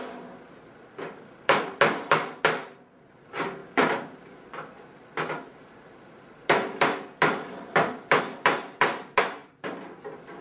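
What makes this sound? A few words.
hammer and chisel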